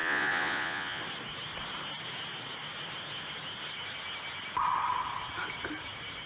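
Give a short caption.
Hissy audio of an old film's soundtrack.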